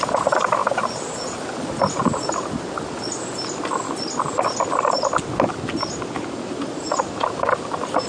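A hiker's footsteps on a dirt and rock mountain trail: irregular crunching steps with a few sharp clicks of boot on stone, the loudest about halfway through and again near two thirds in. Faint, high, short chirps repeat in the background.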